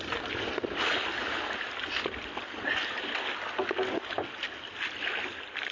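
Sea water sloshing against a small fishing boat's hull, with wind on the microphone and a few sharp knocks and clicks: one about half a second in, another midway and a quick cluster just after.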